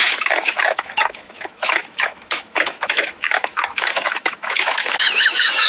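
A dog biting and crunching icicles, with rapid, irregular sharp cracks and crunches. Near the end a different sound takes over: a run of repeated high chirps.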